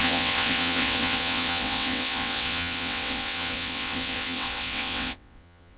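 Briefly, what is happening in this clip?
Water rushing from a part 2 diaphragm-type ball float valve, just fitted with new washers, into the cold water tank as it refills. The steady rush eases slightly.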